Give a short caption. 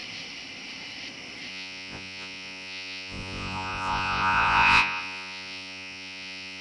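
Growls or snarls over a steady high hiss.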